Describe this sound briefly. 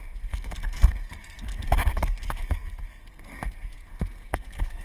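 Mountain bike descending a rough dirt trail: the bike rattles and knocks irregularly over the bumps, with a constant low rumble of tyres and wind.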